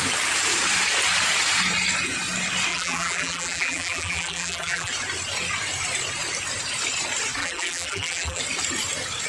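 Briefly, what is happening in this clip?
A crowded mass of lele catfish (Clarias) churning at the water surface.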